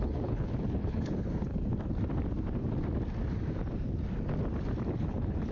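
Heavy wind buffeting on the microphone, over the rumble and clatter of a downhill mountain bike's tyres running fast on loose gravel.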